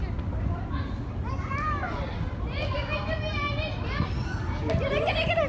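Young child's high-pitched wordless vocalizing: about three short bursts of calls and squeals, over a steady low rumble.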